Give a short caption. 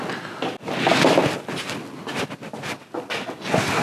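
A cloth rubbing and wiping the plastic parking sensors clean, in irregular strokes, with small knocks and rustles as they are handled.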